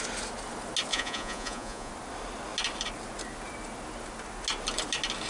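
A handful of small, sharp clicks and taps, spaced irregularly, from tools and small parts being handled at an open boiler's diverter valve while its washer is changed, over a faint steady background hum.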